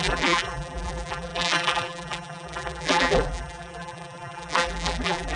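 A few soft, separate clicks and rustles spread through the quiet: handling noise from a rolling office chair being pushed back and a dress being held up.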